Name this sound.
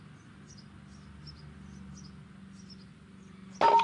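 air rifle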